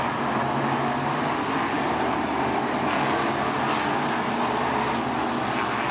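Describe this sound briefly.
Several BriSCA F1 stock cars racing past, their V8 engines running hard in a continuous loud din, with the pitch rising again and again as cars accelerate.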